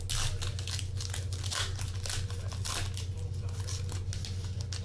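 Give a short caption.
Foil wrapper of a trading-card pack being torn open and crinkled, the cards slid out of it, over a steady low hum.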